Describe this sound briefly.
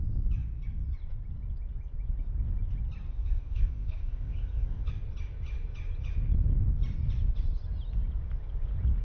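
Birds calling in repeated runs of short, harsh calls, over a loud, steady low rumble.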